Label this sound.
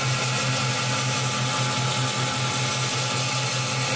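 belt grinder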